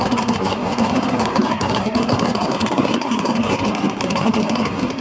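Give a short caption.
Turbocharged 1972 Chevy Camaro drag car's engine idling steadily on the starting line.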